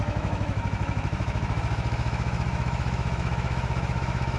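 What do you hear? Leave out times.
Engine of an MT8-070 Mini single-axle walking tractor running steadily under load while pulling a ZP-130 plough.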